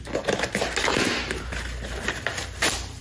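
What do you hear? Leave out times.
A small cardboard box opened and a bubble-wrapped part unwrapped: plastic crinkling with scattered sharp clicks.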